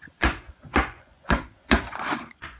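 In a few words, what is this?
potato masher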